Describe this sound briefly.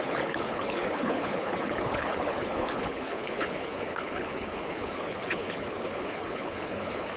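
Shallow river water flowing in a steady rush.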